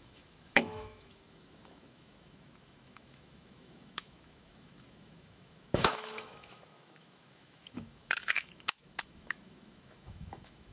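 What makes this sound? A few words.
gunshot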